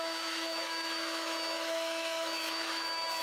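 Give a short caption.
Trend plunge router with a 2-inch flat end mill bit, running at full speed and cutting across the face of a cupped board on a router sled in a first flattening pass: a steady high whine with a haze of cutting noise.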